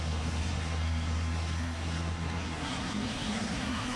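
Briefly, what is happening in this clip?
Road traffic.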